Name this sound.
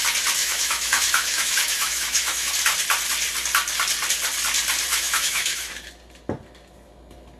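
cocktail shaker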